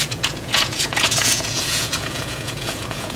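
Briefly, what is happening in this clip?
Paper banknotes rustling and crinkling as a prop $20 bill is pulled from a stack and handled.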